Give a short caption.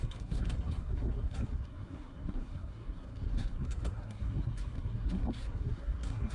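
Steady wind buffeting on the microphone and the rolling rumble of a dog trailer's wheels on asphalt, with frequent small rattles and knocks from the trailer.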